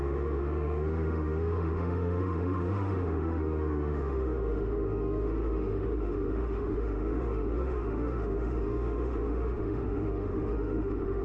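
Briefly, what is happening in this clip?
Off-road dirt bike engine running hard under racing load, loud and continuous.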